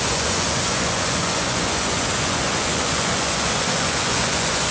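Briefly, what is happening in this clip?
Waterfall pouring down a rock face into a rocky stream: a steady, unbroken rush of water.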